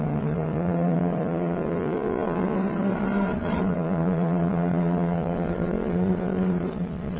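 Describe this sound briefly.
A Lotus Elise's four-cylinder engine, heard from inside the cockpit, revving hard under racing acceleration. Its pitch climbs and falls back again and again as the car works through the gears.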